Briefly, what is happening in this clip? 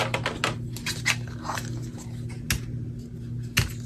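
Small plastic bags of diamond-painting drills being picked up, shuffled and set down.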